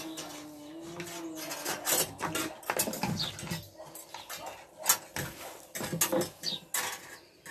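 Hands handling a plastic jerrycan and pushing a black plastic fitting into a hole in its side: irregular hollow plastic knocks, scrapes and clicks.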